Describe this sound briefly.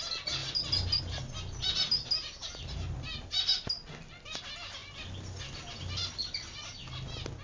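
A flock of zebra finches in an aviary giving many short high chirping calls, with wings flapping as birds fly about.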